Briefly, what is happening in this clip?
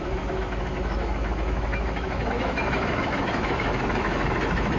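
2017 Volvo EC250ENL crawler excavator's diesel engine running, with two long spells of louder engine and hydraulic hiss and whine as the boom and arm are worked.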